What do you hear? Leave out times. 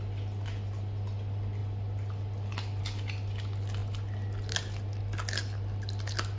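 A puppy chewing raw chicken wings, the bones giving sharp crunches and cracks in scattered bouts with pauses between. A steady low hum runs underneath.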